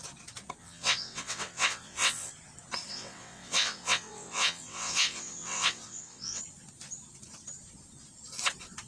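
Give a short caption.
Knife cutting a red onion on a bamboo cutting board: irregular sharp taps of the blade on the wood, with faint bird chirps in the background.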